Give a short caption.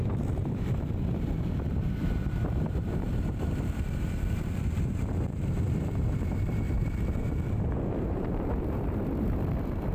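Steady rumble and road noise of a moving vehicle.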